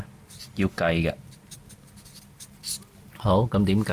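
Whiteboard marker writing on paper in short strokes, between short stretches of a man speaking.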